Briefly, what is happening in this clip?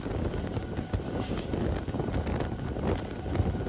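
Passenger train running along the track, heard from an open coach window: a steady rumble of wheels on the rails with scattered clicks, and wind buffeting the microphone.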